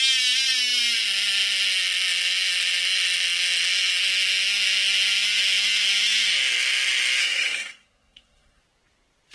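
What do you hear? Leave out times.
Cox Medallion .051 two-stroke model glow engine with an RC carburettor running at a high-pitched scream.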